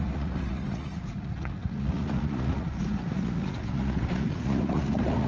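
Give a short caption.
Daihatsu Feroza 4x4's engine working under load up a rocky hill climb, its revs rising and falling repeatedly.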